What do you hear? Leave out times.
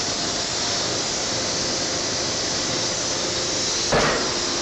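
Electro-hydraulic forging hammer: a steady loud machine hiss.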